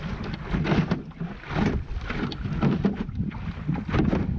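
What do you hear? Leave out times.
Wind buffeting the microphone of a small sailing dinghy underway, with water slapping and splashing against the hull in uneven bursts.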